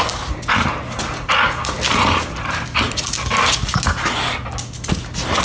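A pit bull-type dog tugging and shaking a rope toy, breathing in irregular short, noisy puffs every half second to a second.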